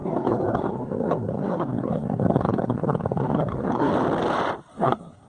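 Wind rushing and buffeting over the microphone on a moving motorcycle, a loud, even roar that drops away abruptly about four and a half seconds in.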